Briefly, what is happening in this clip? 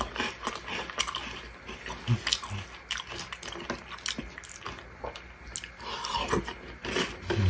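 Close-up chewing and crunching of Reese's Puffs cereal in milk, a dense run of crisp crunches all through. A few brief low hums from the eater break in.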